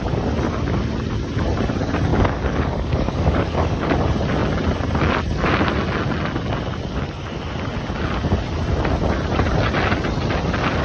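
Heavy wind buffeting the microphone, a loud continuous rumbling rush with no steady tone.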